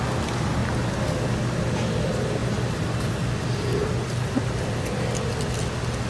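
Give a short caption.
A steady low motor hum with a faint drone that slowly falls in pitch, and a couple of faint clicks late on.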